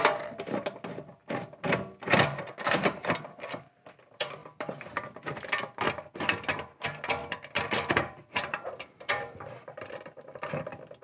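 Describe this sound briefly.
The lid clamp bolts of a California Air Tools steel resin-casting pressure pot are unscrewed by hand one after another, giving a busy run of metallic clicks, rattles and scrapes.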